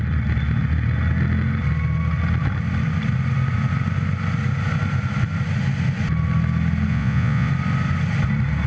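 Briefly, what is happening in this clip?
Westfield's 5-litre V8 engine running hard on a track lap, revs climbing and dropping back at gear changes, with wind noise over the open car.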